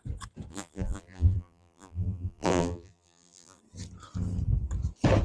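Footsteps and handling of a large cardboard shipping box, with a series of knocks and a louder noise a little under halfway through. Near the end the box is set down on a desk with a thud.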